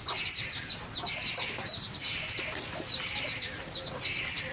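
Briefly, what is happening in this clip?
Birds calling, likely chickens.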